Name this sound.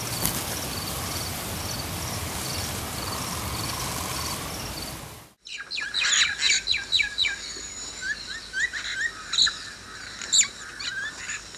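birds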